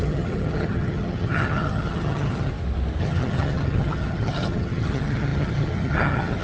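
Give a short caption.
Steady low rumble of a small boat on the water, its engine running, with wind buffeting the microphone.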